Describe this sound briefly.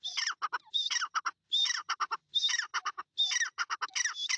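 Grey francolin calling in two long runs of rapid, repeated notes.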